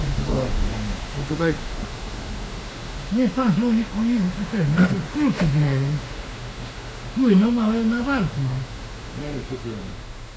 Nowe Warpno, Polska - talk about nothing
recorded Marcin Korneluk, talking about nothing at marina place
Nowe Warpno, Poland, 19 August 2015